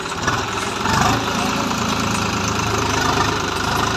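Swaraj 735 FE tractor's three-cylinder diesel engine running, revving up about a second in and holding at higher revs under load as the tractor tries to pull a full sand trolley out of soft sand where its rear wheels are dug in.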